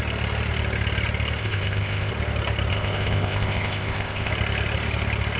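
Ford 8N tractor's four-cylinder engine running steadily with a fast even low pulse, under load as it pulls a rear grader blade through dirt.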